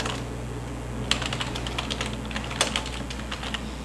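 Computer keyboard typing: a run of quick key clicks at an uneven pace, over a faint steady low hum.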